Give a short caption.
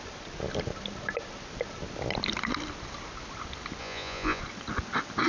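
Scattered knocks and clicks with some water sloshing, muffled through a small action camera's waterproof case as it is lifted out of a duckweed-covered water tank.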